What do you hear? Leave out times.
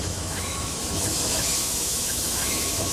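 EMD F59PH diesel locomotive rolling slowly through station trackwork, heard from the cab. Its engine and wheels give a heavy low rumble, and the wheels click steadily over rail joints with a thin squeal from the wheels.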